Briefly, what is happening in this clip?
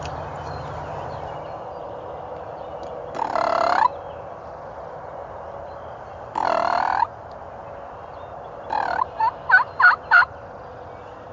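Eastern wild turkey toms gobbling.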